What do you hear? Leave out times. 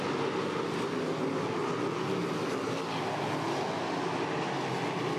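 A field of USAC sprint cars racing on a dirt oval, their V8 engines making a loud, unbroken drone. The pitch rises and falls as the pack sweeps around the track past the listener.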